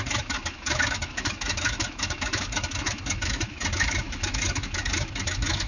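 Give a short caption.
Jacobs 300 hp seven-cylinder radial engine catching at the first start of the season and running at idle.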